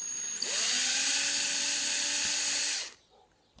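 Bosch drill with a half-millimetre bit boring a fine hole into Rimu wood for a silver wire inlay. The motor winds up about half a second in, whirs at a steady pitch, and stops about three seconds in.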